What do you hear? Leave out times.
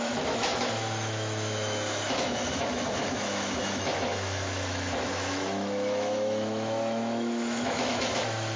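Chevrolet Colorado's 3.6-litre V6, with tuned intake and modified exhaust, running hard on a chassis dynamometer: it revs up and drops back several times, with bursts of exhaust crackling and popping as the revs fall, from its pops-and-bangs ("popcorn") tune.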